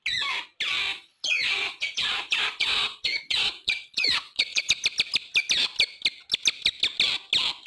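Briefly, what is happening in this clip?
Otters chirping and squeaking.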